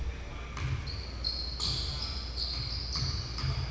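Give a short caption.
Basketballs bouncing on a hardwood gym floor, repeated irregular thuds through the whole stretch, with short high sneaker squeaks on the court, echoing in a large gymnasium.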